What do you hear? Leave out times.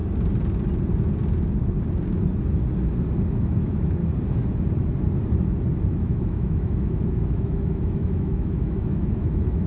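Cabin noise of a Boeing 787-10 during its takeoff roll and lift-off: the Rolls-Royce Trent 1000 engines at takeoff thrust give a loud, steady low rumble.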